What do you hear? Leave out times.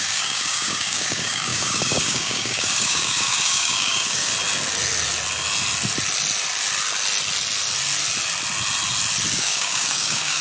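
Honda HHH36 AXB petrol hedge trimmer running at high revs, its blades cutting through a dense hedge: a steady, high-pitched buzz.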